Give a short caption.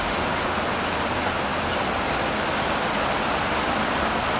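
Steady rush of moving air with faint, quick ticking from the wooden-and-brass crank and oar linkage of a wind-driven rowing-boat whirligig as its propeller turns and the oarsmen row.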